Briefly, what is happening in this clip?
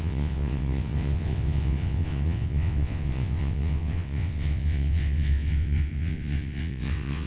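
Norfolk Southern freight train of gondola cars rolling past.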